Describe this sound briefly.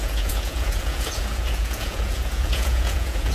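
Spring rain falling on a pressure-treated wood deck: a steady patter with scattered individual drop ticks. A steady low rumble runs underneath and is the loudest part.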